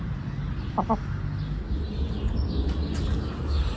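A backyard hen gives two short clucks about a second in, over a steady low background rumble.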